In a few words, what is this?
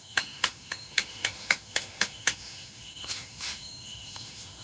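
crickets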